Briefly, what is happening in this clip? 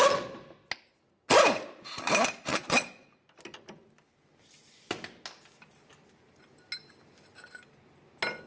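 Impact wrench hammering on a ball joint press screw, forcing the old lower ball joint out of the lower control arm.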